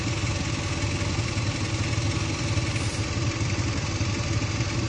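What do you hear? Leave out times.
A vehicle engine idling steadily with a low, fluttering hum.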